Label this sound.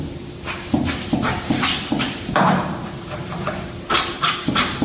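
scraping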